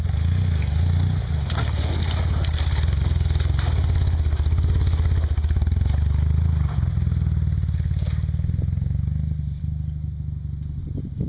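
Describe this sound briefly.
Off-road buggy engines running at low revs, their pitch rising and falling as the buggies crawl over a rocky track.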